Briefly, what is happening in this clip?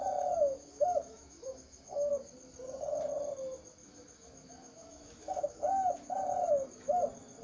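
Captive zebra doves (perkutut) cooing: repeated phrases of quick, bubbling rising-and-falling notes.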